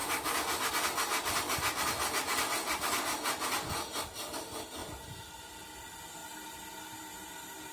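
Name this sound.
steam engine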